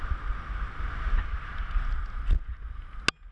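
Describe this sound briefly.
Mountain bike riding fast down a dirt trail, heard through a helmet-mounted GoPro Hero 3 with wind rumbling on its microphone, over a steady hiss and scattered knocks from the bike.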